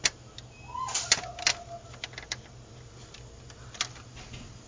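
Plastic pump bottle of hand soap being pumped and handled: a scattered run of sharp clicks and knocks, the loudest just over a second in, with a short squeaky tone around the same time.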